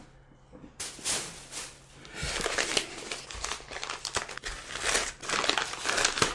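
Paper mailing wrapping crinkling and rustling as a parcel is unwrapped by hand, with many small crackles. It starts about a second in and gets busier partway through.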